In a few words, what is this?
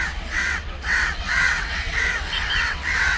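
crow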